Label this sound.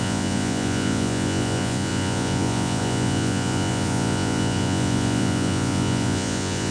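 machinery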